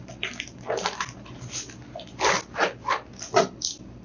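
Irregular crinkling and rustling of packaging being handled, a string of short crackles.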